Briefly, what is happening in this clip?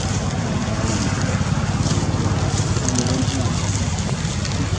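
Outdoor background noise.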